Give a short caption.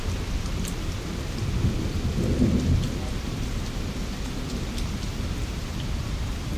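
Muddy floodwater rushing past at close range, a loud, steady roar of churning water with deep rumbling swells several times over, and a few sharp ticks.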